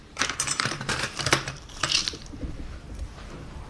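Wooden toothpicks clicking and rattling as they are handled: a clattering burst of about a second near the start and a shorter one about two seconds in.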